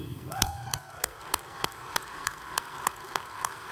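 One person clapping steadily, about three claps a second, sharp and close, starting about half a second in, over faint applause from the audience.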